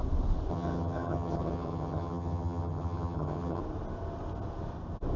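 Car cabin noise while driving slowly: a steady low engine and road rumble, with a sharp click just after the start and a momentary drop-out about four and a half seconds in.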